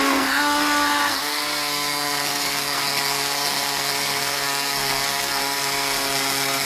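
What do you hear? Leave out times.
Bosch GSB 120-LI 12 V cordless impact drill drilling into an aerated concrete block.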